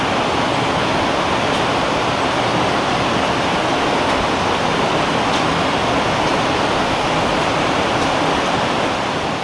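A mountain creek rushing steadily, fading out in the last second.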